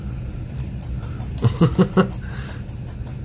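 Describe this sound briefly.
Two pet rabbits chewing parsley: faint, fast crunching clicks over a steady low hum.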